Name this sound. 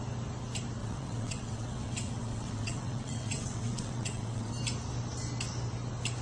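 ticking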